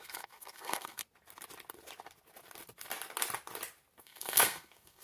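Thin plastic packaging being cut open with scissors and handled: a run of irregular crinkles and tearing rustles, the loudest near the end.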